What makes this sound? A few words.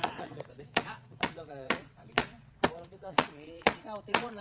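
hammer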